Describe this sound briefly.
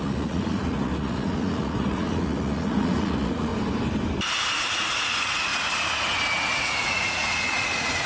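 Jet fighter engines running on an airfield, in several abruptly cut segments. A low rumble comes first.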